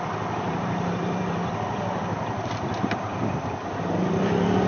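Motor vehicle engine idling steadily, its low tone swelling a little after about four seconds, with one sharp click about three seconds in.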